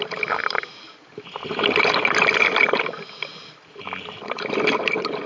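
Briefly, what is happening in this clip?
Scuba diver breathing through a regulator underwater.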